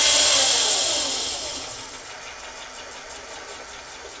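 Razor MX650 electric dirt bike's motor and chain drive spinning up the raised rear wheel on a bench test of the new controller and battery pack. It is loudest at the start, a whine that climbs sharply as the throttle is twisted. The pitch then falls over about two seconds, and the drive keeps running more quietly after that.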